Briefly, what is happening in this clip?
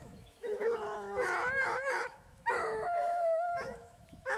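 A pack of hare hounds giving tongue as they work a hare's scent.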